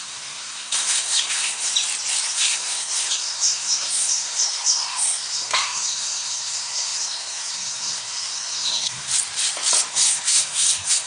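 A paintbrush scrubbing white paint onto a mud roof: quick scratchy brush strokes, about three or four a second, in two spells, with faint high chirps in the pause between them.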